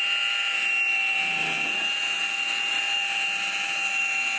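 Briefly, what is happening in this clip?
Variable-speed car polishing buffer running steadily with its pad against a car's paint: a steady whine over a rubbing hiss.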